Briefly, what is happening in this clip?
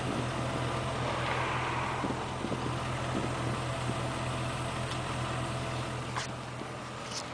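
1997 Land Rover Discovery engine idling steadily through its newly installed muffler, a low, even exhaust note.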